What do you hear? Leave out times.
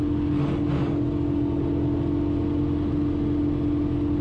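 John Deere 4066R compact tractor's diesel engine running steadily under load, driving a PTO flail mower as it mows a woodland trail, as one even, steady drone.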